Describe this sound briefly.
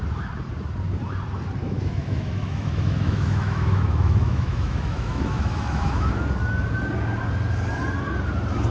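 Emergency vehicle sirens wailing, rising quickly and falling slowly.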